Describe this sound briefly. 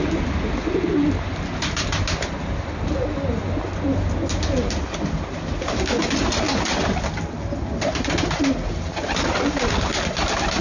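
Domestic pigeons cooing steadily, many birds at once, with several short bursts of wing flapping.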